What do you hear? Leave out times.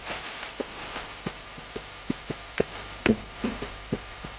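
Mountain bike rolling over a rocky dirt trail: irregular clicks and knocks as the bike rattles over stones and roots, over a steady background noise.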